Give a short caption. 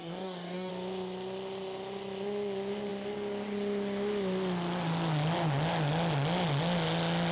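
Turbo diesel pickup truck engine at full throttle pulling a weight-transfer sled, held at high, steady revs.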